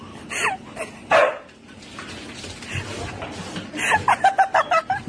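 Husky barking and yipping: a few separate short barks, then a quick run of about six yips a little past the middle, and two more barks near the end.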